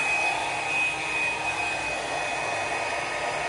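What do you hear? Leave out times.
Handheld hair dryer running steadily, a constant rush of air with a thin high whine, blowing out wet acrylic pour paint on a canvas.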